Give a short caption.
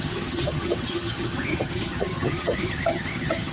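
Outdoor background of birds calling over a steady low hum, with scattered rustling and crackling of dry leaves as a baby monkey and a puppy scuffle on them.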